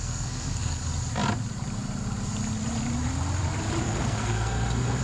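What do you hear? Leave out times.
Yamaha 90 hp four-stroke outboard motor running just after starting, pushing the boat away from the dock.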